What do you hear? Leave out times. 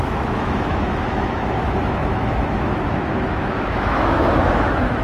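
Toei Asakusa Line 5500 series electric train passing through the station at high speed.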